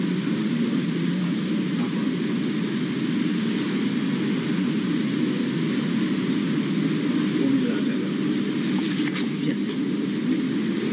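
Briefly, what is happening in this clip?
Steady low rumbling background noise without distinct events.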